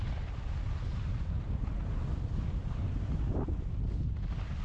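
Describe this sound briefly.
Edges carving and scraping across chopped-up packed snow in a run of downhill turns, each turn a swell of hiss, over a steady rumble of wind on the microphone.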